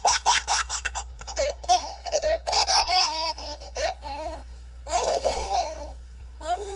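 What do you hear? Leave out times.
High-pitched laughter in repeated bouts of quick, rapid bursts, over a steady low hum.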